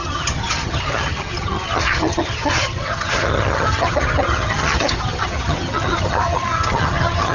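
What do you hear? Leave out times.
Backyard chickens clucking, hens and roosters together.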